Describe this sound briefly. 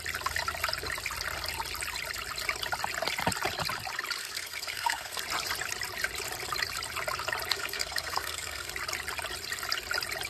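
Slow, shallow creek trickling over rocks: a steady watery rush.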